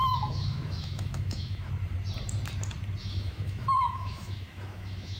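Two brief, faint high squeaks from a baby macaque, one just after the start and a louder one about four seconds in, over a quiet room with a low hum and a few light ticks.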